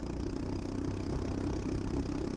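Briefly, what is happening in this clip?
Briggs & Stratton LO206 single-cylinder four-stroke kart engine running under race load, heard onboard.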